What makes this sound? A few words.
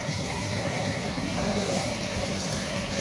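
freight train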